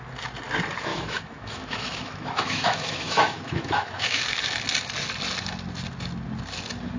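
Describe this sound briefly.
Plastic bubble-wrap packaging crinkling and rustling as it is handled and unwrapped, in irregular crackles.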